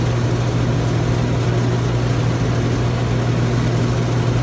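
Steady drone of running machinery: a constant low hum with an even noise above it, unchanging throughout.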